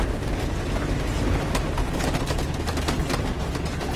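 Motorhome cab noise while driving: a steady low engine rumble and tyre noise on a wet road, with many small ticks and rattles throughout.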